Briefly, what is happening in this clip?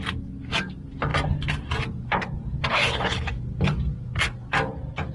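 Hand scraper dragged in irregular strokes through softened, warmed-up grease and gunk on the steel floor of a Lang 84 Deluxe offset smoker's cook chamber, scraping it toward a clogged drain.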